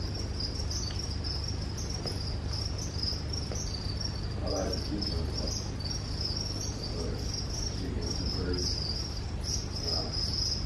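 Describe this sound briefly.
Pet-store feeder crickets chirping continuously, a steady high-pitched pulsing chirp that never lets up; loud enough to keep the owner awake at night.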